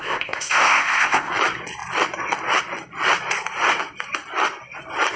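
Shaved ice being chewed right up against the microphones: quick, irregular crunches, two or three a second, as the frozen mouthful breaks between the teeth.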